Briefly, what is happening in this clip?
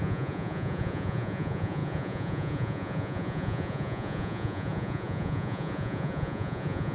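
Steady rushing hiss of spray-painting equipment: compressed air through the paint spray gun and booth ventilation running, with a low hum underneath.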